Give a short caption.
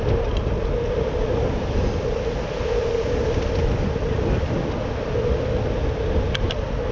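Wind noise on an action camera's microphone and road noise while riding a Brompton folding bicycle, over a steady hum, with a few sharp clicks.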